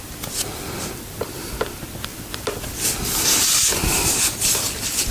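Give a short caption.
Pencil scratching on a sheet of EVA foam as a cutting line is marked out, with scattered light taps and handling sounds.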